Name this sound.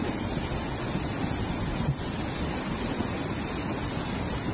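flood water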